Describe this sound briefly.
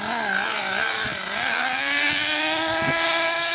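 Radio-controlled car's motor whining as it is driven, its pitch wobbling up and down as the throttle is worked.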